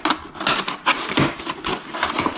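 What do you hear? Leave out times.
Cardboard box and foam packaging being handled as a speaker driver is packed back into its box and the flaps closed: rustling and scraping cardboard.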